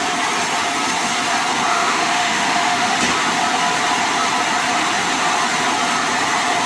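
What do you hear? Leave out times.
Vertical log band saw cutting lengthwise through a sonokeling (Indian rosewood) log into planks: a steady, even sawing noise.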